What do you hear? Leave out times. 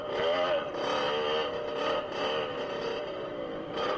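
Off-road dirt bike engine running under load.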